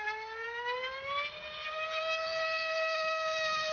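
F3D pylon-racing model aircraft's small two-stroke glow engine, an IR 40, running flat out in flight with a high-pitched, steady scream. Its pitch rises about a second in and then holds.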